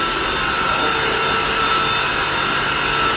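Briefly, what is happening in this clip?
Hoover ONEPWR Evolve Pet cordless upright vacuum running on its multi-surface setting with the brush roll spinning, picking up rice, oats and fine debris from a bare floor.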